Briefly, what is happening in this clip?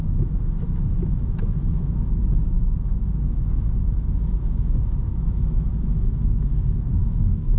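Cabin noise of a 2024 Opel Corsa cruising on a wet road: a steady low rumble of tyres and road with the engine running quietly underneath, and a few faint brief hisses of water from the tyres.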